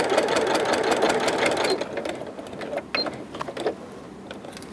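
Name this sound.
sewing machine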